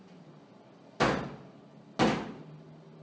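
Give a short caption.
Six sharp thumps at uneven intervals.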